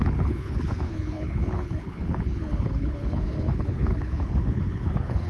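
Wind buffeting the phone microphone on a moving motor scooter, over the scooter's running engine. A faint wavering tune comes and goes underneath.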